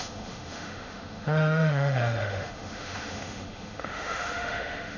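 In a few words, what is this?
truck engine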